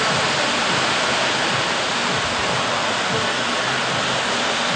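Helicopter flying over the area: a steady rushing noise with a low, wavering drone from its rotor and engine.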